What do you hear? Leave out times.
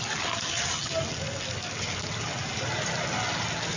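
Potato and brinjal pieces sizzling in a kadhai while a flat metal spatula stirs them.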